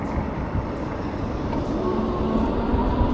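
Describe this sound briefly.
Wind rumbling on the microphone.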